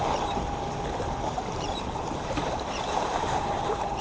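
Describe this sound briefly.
Waves washing against the rocks of a jetty.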